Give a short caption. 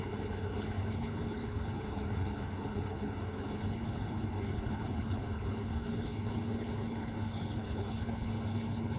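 Hitachi crawler excavator's diesel engine running steadily at working revs.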